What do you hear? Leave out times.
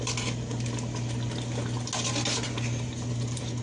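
Sausages in tomato sauce simmering in an enamel stockpot, with faint, steady bubbling and popping. A few knocks of a utensil against the pot stand out.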